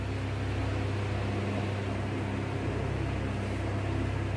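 Steady low hum with an even hiss over it.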